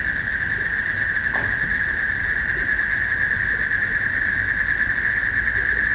Frogs chirping, motorcycle, Next to the lotus pond, Dogs barking
Zoom H2n MS+XY